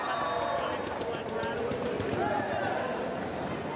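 Spectators in an indoor volleyball hall shouting and cheering, many voices at once, with a rapid run of sharp clacks of clapping or hand clappers from about a second in. A thin high whistle-like tone sounds briefly at the very start.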